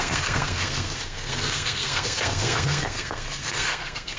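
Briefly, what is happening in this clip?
Loose sheets of paper rustling as they are handled and turned over.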